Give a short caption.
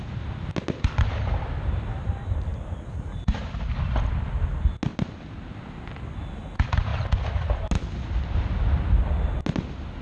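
Aerial fireworks shells bursting in an irregular stream of sharp booms over a continuous low rumble.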